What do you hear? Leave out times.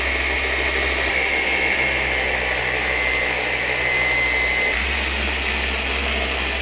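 Flex XC3401 forced-rotation dual-action polisher running with a heavy cutting pad and compound on automotive paint, buffing out scuffs: a steady motor whine over a low hum, the pitch shifting slightly a couple of times as pressure on the pad changes.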